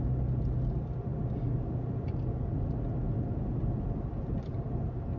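Steady low rumble of a car on the move, heard from inside the cabin, with a couple of faint ticks.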